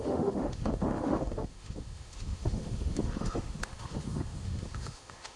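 Footsteps on a dirt path, a few steps a second, with wind rumbling on the microphone; the rumble eases near the end.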